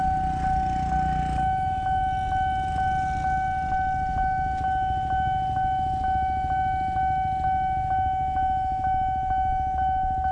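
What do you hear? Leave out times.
Railway level-crossing warning alarm sounding one continuous, steady high tone, the signal that a train is approaching and the barriers are closing. Under it runs the rumble of road traffic, motorcycles and cars, waiting at the crossing.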